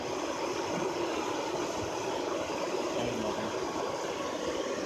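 Hair dryer forcing air through a steel pipe into a charcoal-fired bucket furnace: a steady rushing hum of blower and fire, with one short click near the end.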